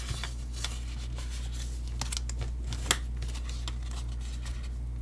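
Scored white cardstock being folded and rubbed with a bone folder: papery scraping and rustling, with a sharp tap a little after two and a half seconds in.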